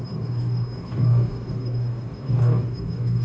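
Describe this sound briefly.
1980s Kiddie Rides USA coin-operated helicopter ride running.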